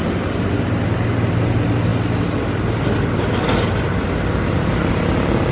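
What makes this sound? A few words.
train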